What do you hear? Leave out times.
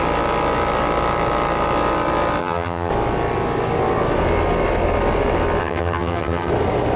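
Trane XB13 5-ton heat pump outdoor unit running steadily in cooling mode. Its Alliance scroll compressor hums with several steady tones under the rushing air of the Genteq condenser fan.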